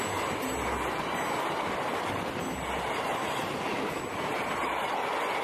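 Freight train of empty double-deck car-carrier wagons rolling past: a steady rushing noise of steel wheels on rails.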